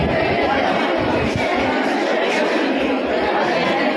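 Indistinct chatter of many people talking at once in a large room.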